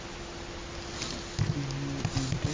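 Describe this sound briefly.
Computer keyboard typing: irregular keystrokes in small clusters with pauses between them, over a steady low hum.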